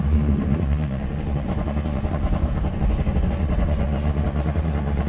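A vehicle engine running steadily close by, a loud, even low rumble with no revving.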